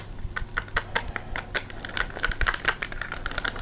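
Wooden craft stick stirring magenta acrylic paint in a plastic cup: a quick, irregular run of small clicks and scrapes as the stick knocks and drags against the cup's walls.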